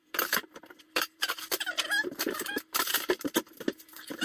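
Clinks, knocks and clatter of a glass measuring bowl and other small kitchen items being picked up and set down on a counter, with brief scrapes and a few short squeaks.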